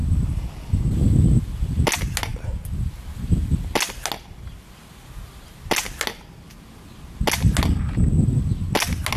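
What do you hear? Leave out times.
KSC USP .45 gas blowback airsoft pistol firing single shots, each a sharp crack as the gas vents and the slide cycles.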